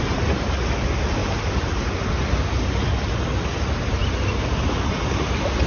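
Steady wind rumbling on the microphone with sea surf noise behind it, with no distinct events.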